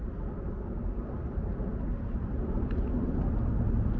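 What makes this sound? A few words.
vehicle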